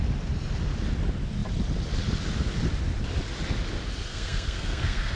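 Strong wind buffeting the microphone in gusts with a low rumble, over the wash of choppy waves on a wind-roughened lake; the hiss of the water is stronger in the second half.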